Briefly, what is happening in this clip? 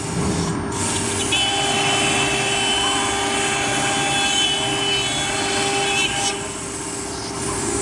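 AccTek 1325 CNC router's spindle running steadily while its bit engraves grooves into an MDF sheet.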